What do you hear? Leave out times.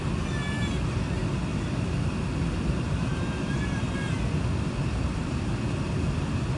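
Steady low cabin rumble inside an Airbus A380 taxiing, from its idling engines and the cabin air system.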